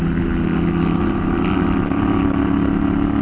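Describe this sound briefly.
Motorcycle engine running at riding speed.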